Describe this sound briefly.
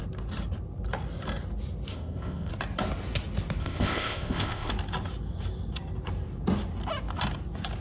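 Hands handling paper sheets close to the microphone.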